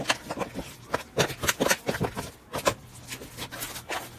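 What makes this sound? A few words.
slime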